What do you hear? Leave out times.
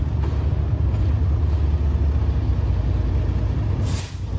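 Diesel freight locomotive running close by: a loud, steady low rumble.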